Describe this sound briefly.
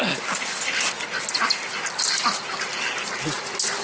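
Ducks quacking.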